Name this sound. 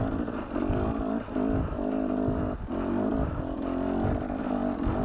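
dirt bike engine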